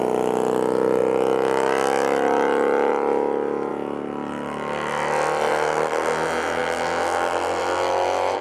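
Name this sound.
motorcycle engine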